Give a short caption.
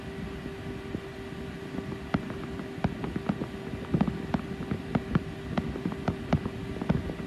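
Fireworks bursting.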